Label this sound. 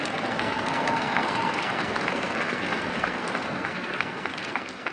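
audience applause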